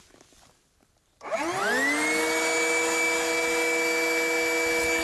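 Two electric inflatable-boat pumps, a Bravo BST 800 and a Bravo BTP 12 Digital, switched on together about one and a half seconds in. They spin up with a rising whine, then run at a steady pitch, inflating the boat's tubes on their first, high-volume turbine stage.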